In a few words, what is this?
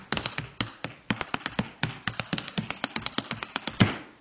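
tapping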